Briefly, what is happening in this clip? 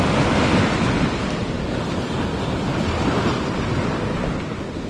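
Ocean waves breaking and washing up a sandy beach.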